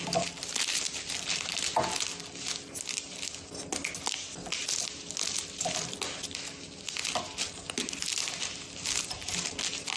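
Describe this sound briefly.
Blocks and chunks of gym chalk crushed and crumbled between the fingers: dense, crisp crunching and crackling.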